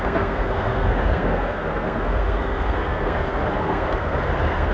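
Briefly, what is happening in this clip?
Wind buffeting the microphone over the wash of sea waves against jetty rocks.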